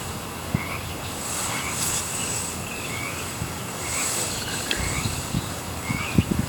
Jericho Park, Vancouver, BC, Canada - Jericho Park : the birds, the frogs and the jogger.